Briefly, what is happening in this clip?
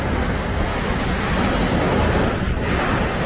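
Passenger train running past the platform on the near track.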